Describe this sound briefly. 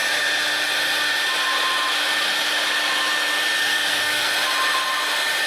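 Side-mounted spindle of a 4-axis CNC router running at high speed as it drills and mills into the side of a white foam block. It makes a steady high whine and hiss.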